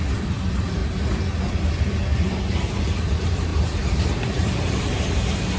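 Freight cars rolling past on the rails: a steady low rumble of steel wheels on track, with no breaks or distinct impacts.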